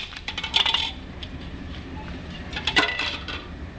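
A small red colander clinking and clattering as it is handled and knocked about, in two short bouts: one near the start and one about three seconds in.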